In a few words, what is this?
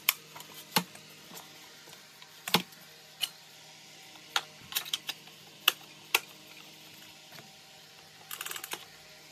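drill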